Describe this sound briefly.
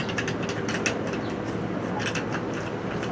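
Hand tubing cutter working on a length of rigid watercooling tube: a run of sharp, irregular clicks and ticks.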